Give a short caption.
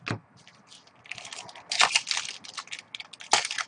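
Shiny wrapper of a Topps Chrome football card pack torn open and crinkled by hand in several bursts.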